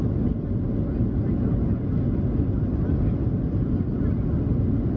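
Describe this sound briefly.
Steady low rumble inside the cabin of a Boeing 737-700 on its takeoff roll, its CFM56-7B turbofans at takeoff power and the wheels running on the runway, carrying on as the airliner lifts off.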